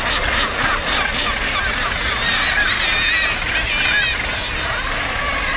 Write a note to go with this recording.
Gannet colony soundscape ... RSPB Bempton Cliffs ... gannet calls and flight calls ... kittiwake calls ... open lavalier mics on T bar on fishing landing net pole ... warm ... sunny morning ...